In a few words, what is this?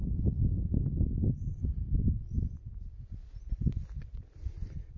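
wind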